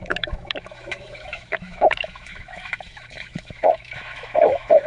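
Underwater sound of a swimming pool picked up by a GoPro Hero3+ in its waterproof housing: muffled water noise full of bubbling clicks and pops as swimmers move around the submerged camera, with louder gurgles about two seconds in, near four seconds and near the end.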